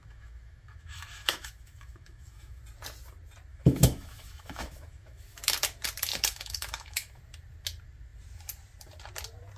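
Crinkling and rustling of plastic packaging and an anti-static bag as computer parts are handled, with scattered small clicks. There is a dull thump about four seconds in and a busier patch of rustling a little later.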